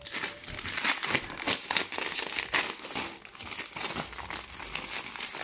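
Clear cellophane wrapping crinkling and crackling as it is pulled open and slid off a stack of cardboard sheets, a dense, irregular run of crackles.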